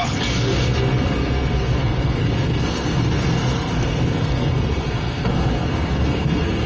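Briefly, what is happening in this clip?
Steady low rumble of street background noise.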